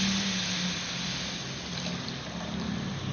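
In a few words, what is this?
liquid pouring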